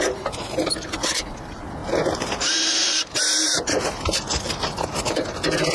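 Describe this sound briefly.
Hammer tapping a punch against a metal channel to mark hole spots, a string of sharp knocks.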